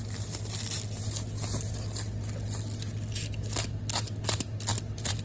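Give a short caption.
Plastic bubble wrap crinkling and being cut and torn open with a utility knife to free a taped pack of trading cards.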